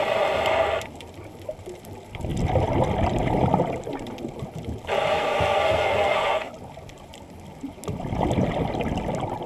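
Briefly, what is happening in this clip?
Scuba diver breathing through a regulator underwater.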